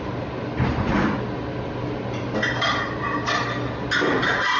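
Kitchen work sounds: a couple of short knocks about a second in, then dishes and utensils clinking and clattering on the counter in the second half.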